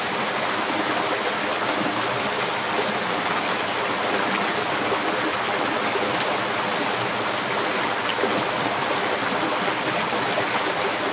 種瓜坑溪.桃米里Puli Township - In streams
The sound of the river
Zoom H2n MS+XY +Spatial audio